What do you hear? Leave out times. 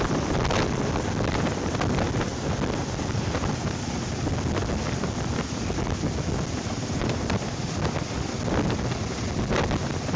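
Helicopter hovering low overhead: a loud, steady rush of rotor noise, with the rotor downwash buffeting the microphone as wind noise.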